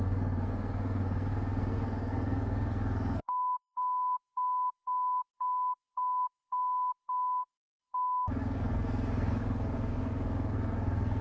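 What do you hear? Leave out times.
Yamaha XT660Z Ténéré's single-cylinder engine running steadily while riding.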